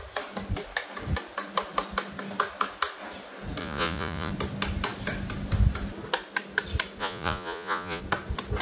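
Kitchen knife chopping rapidly and rhythmically into a peeled, half-ripe green papaya held in the hand, about four sharp taps a second, as the flesh is scored into strands for shredding.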